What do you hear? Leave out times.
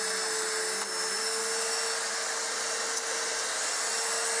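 Bissell PowerForce bagless upright vacuum running on carpet.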